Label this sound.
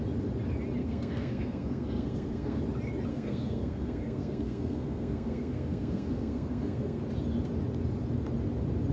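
train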